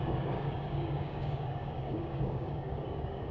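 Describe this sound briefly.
Hanoi Metro Line 2A train running at speed on its elevated track, heard from inside the carriage: a steady low rumble of wheels and running gear with a faint whine above it.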